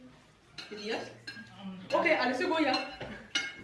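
Knives and forks clinking and scraping on dinner plates, with short sharp clinks. About two seconds in, a brief voice-like sound lasting under a second is louder than the cutlery.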